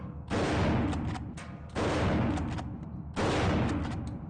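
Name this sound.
shotgun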